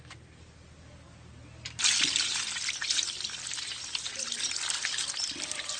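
Water poured from a steel bowl splashing over river crabs in a woven basket as hands rinse them, starting suddenly about one and a half seconds in. Before it only a low steady hum.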